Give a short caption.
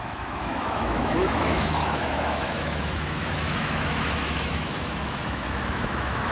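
Road traffic passing one vehicle after another: tour buses, cars and motorcycles, their engine and tyre noise swelling and fading with each pass-by.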